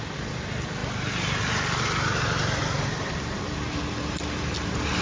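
A motor vehicle's engine running steadily in the background, growing louder about two seconds in, with a single sharp click near the end.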